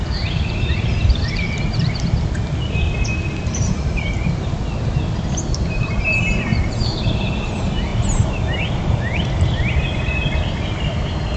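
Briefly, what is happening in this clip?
Many birds calling: a busy run of short chirps and rising whistles.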